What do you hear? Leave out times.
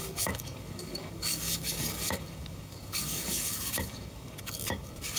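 A cleaver slicing strips off a peeled carrot on a wooden chopping block.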